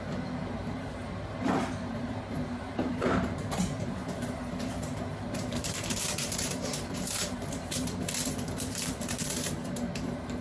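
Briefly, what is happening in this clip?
Household handling sounds: three sharp knocks, the third the loudest.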